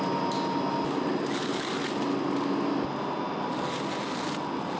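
Steady hum of factory machinery, the two-roll rubber mill running, with crinkling of plastic film as silicone sheets are handled, loudest about one and a half and four and a half seconds in.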